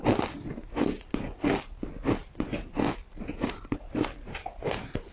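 Crushed red and pink frozen ice being bitten and chewed, a quick run of crisp crunches at about three a second.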